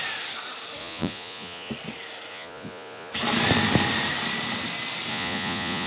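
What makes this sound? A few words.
chainsaw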